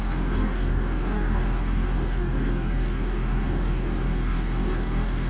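VW van's engine running steadily just after an oil, oil-filter and air-filter change, the fresh oil circulating through the new filter. Heard from inside the cab.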